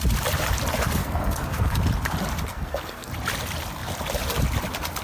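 A hooked brown trout thrashing at the surface in shallow water, throwing up irregular splashes.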